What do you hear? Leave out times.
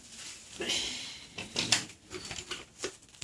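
Rustling, shuffling and scattered light knocks from tools and a power cord being handled.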